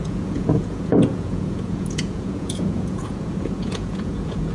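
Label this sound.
fork and bowl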